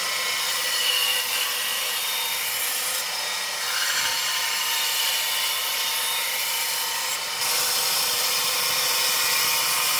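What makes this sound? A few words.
band saw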